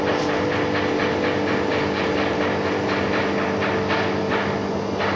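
Industrial plant machinery: a steady hum with several held tones under a hiss, and a rapid run of short clacks, about four or five a second, that thins out near the end.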